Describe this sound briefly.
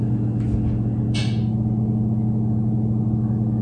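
A steady low hum made of a few held tones, unchanged throughout.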